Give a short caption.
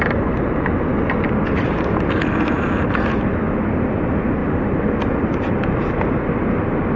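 Steady low rumble and noise of harbour ambience: a container ship and its tugs running their engines.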